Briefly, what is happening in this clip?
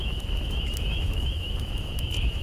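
Campfire crackling, with scattered sharp pops, over a steady low rumble. A continuous high pulsing trill of night insects runs underneath.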